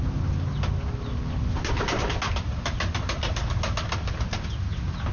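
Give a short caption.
Domestic pigeons cooing low in the coop over a steady low rumble.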